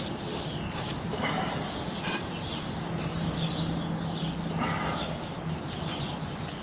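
Wild birds chirping and singing steadily in the background, with a few brief, faint scrapes or taps.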